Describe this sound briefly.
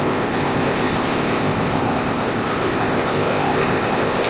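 Steady, dense din of heavy factory machinery running in a machine shop.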